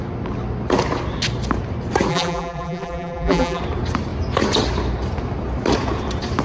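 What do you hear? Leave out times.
Tennis rally on a hard court.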